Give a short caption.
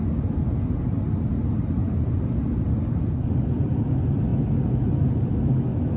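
Steady low roar of engines and airflow inside the cabin of an Airbus A380 in flight.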